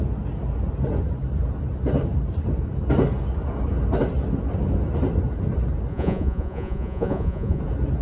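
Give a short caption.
Shinano Railway passenger train running at speed, heard from inside the passenger car: a steady low rumble with frequent irregular clacks as the wheels run over the track.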